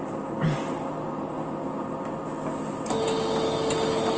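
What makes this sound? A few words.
sewing machine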